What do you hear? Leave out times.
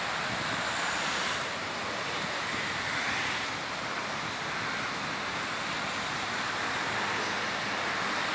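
Road traffic on a multi-lane city road: a steady hiss of tyres and engines from cars, vans and trucks.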